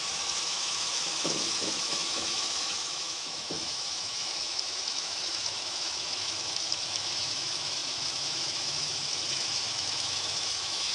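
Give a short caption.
Minced chicken and spice masala sizzling in oil in a non-stick frying pan, with a steady hiss.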